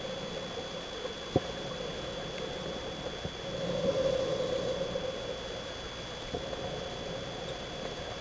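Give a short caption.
Underwater sound of a scuba diver breathing.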